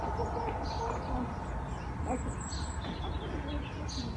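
Birds chirping faintly in the background, short calls every second or so, over a steady low rumble.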